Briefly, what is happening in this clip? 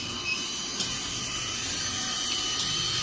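Vacuum roller body-contouring machine running.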